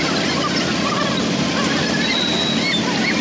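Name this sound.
vehicle horn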